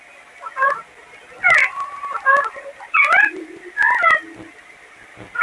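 Caged Alexandrine and ring-necked parakeets calling: a string of short calls that bend up and down in pitch, the loudest about two and a half seconds in.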